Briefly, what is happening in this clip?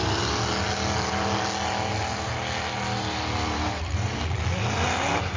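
Full-size stock demolition derby cars' engines running hard, several at once, revving up and falling back again and again as the cars ram each other.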